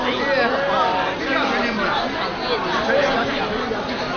新竹中央市場, Hsinchu City - Traditional markets
Walking in the traditional market inside, Narrow indoor lane
Hsinchu City, Taiwan